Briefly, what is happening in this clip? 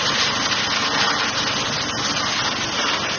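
Combined corn husk peeler and thresher running under load, its drum stripping husks and shelling kernels from the cobs fed into it. The noise is loud, dense and steady throughout.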